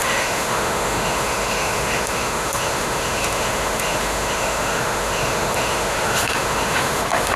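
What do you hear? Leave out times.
Steady insect chirring with scattered small crackles from a wood fire.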